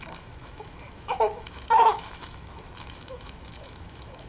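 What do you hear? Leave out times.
A baby's happy babbling and squeals in short high-pitched bursts, in three clusters.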